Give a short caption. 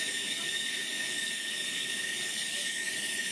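F-16's jet engine idling with a loud, steady high whine.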